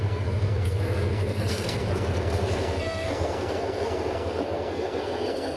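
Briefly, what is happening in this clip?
A locomotive-hauled passenger train passing close. A low locomotive hum comes first.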